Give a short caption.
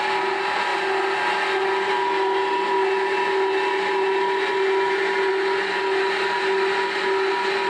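Cross-flow micro-hydro turbine and its generator running steadily: a constant whine at an unchanging pitch over a steady rushing noise.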